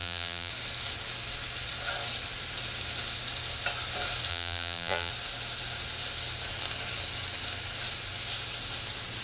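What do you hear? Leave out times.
Pork belly slices, seasoned with white pepper and salt, sizzling as they fry in a hot nonstick frying pan. The sizzle starts as the slices go into the pan. A few light clicks come from tongs in the pan.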